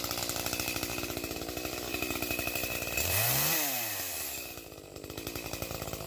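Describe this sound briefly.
Chainsaw cutting firewood.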